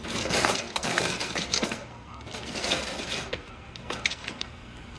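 Irregular clinking and rattling of small hard objects being handled, with a faint low hum underneath.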